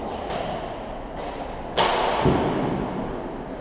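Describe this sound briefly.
Two hockey shots: each a sharp crack of stick on puck.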